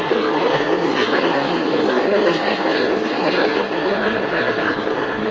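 Jet engines of a twin-engine widebody airliner (Boeing 777) climbing out after takeoff: a steady, loud roar with a thin whine that slowly drifts down in pitch as the plane moves away.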